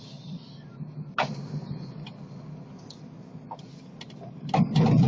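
Phone handling noise inside a moving car: small clicks and a sharp knock about a second in as the phone rubs against the dashboard, then louder scraping and rustling in the last second as it is lifted, over a faint steady cabin hum.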